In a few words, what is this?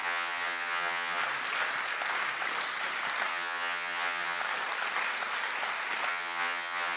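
applause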